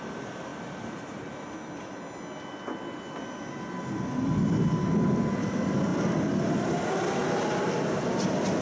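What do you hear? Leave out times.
Electric tram pulling away from a stop.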